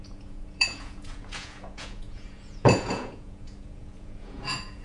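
Metal spoon clinking against a ceramic bowl: a light clink about a second in, a louder knock about three seconds in, and another clink near the end, each ringing briefly.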